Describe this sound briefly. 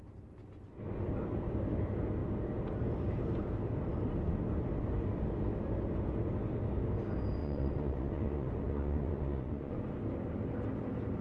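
Cabin noise inside a Dosan Line diesel train.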